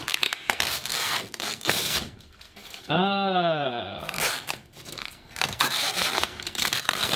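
Protective plastic film being peeled off the shed's window panes, a crackling, crinkling tear; the film is what made the clear windows look frosted. About three seconds in, a drawn-out vocal exclamation rises and falls in pitch over about a second.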